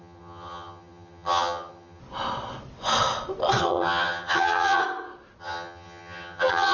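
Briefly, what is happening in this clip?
A woman's sharp, gasping breaths, one after another.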